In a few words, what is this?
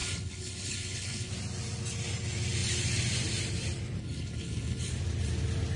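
diesel locomotive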